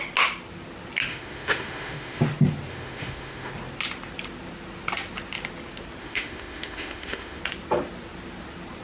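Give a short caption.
Crinkling and tearing of a small paper stick packet of powder being opened by hand, with scattered sharp clicks and taps.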